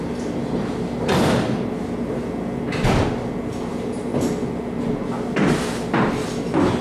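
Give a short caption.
A series of sharp knocks and bumps: two single ones early.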